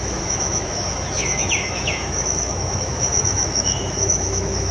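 A cricket trilling steadily at a high pitch, with a few short scrapes from a spatula stirring sliced mango in a metal cooking pot about one and a half to two seconds in.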